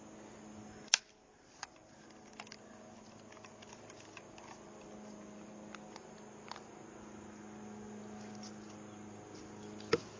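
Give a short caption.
Scattered clicks and light knocks of climbing hardware, rope and gloved hands against a tree trunk, over a steady low hum.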